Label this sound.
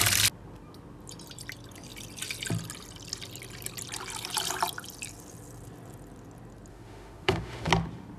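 water tap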